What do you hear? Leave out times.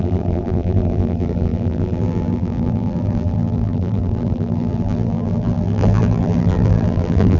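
Kawasaki C151 metro train braking into a station, heard from inside the car.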